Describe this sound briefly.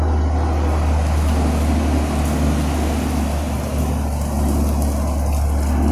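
Steady low engine rumble of an unseen motor vehicle.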